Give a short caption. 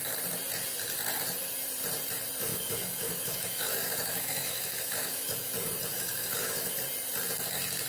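Electric hand mixer running steadily, its twin wire beaters whisking a thick cheesecake mixture in a glass bowl.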